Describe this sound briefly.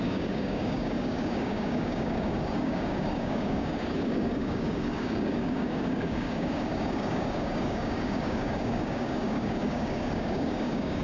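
Steady, loud roar of wind and turboprop engines in a C-130J Super Hercules flying with its rear cargo ramp open, with a faint steady tone from the engines laid over it.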